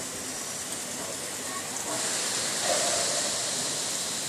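Factory assembly-hall noise: a steady hiss that grows louder about halfway through for a couple of seconds, under faint voices.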